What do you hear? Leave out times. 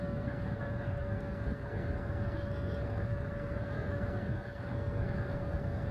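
Small motorboat's engine running steadily under way, a constant low drone with a steady mid-pitched whine over it.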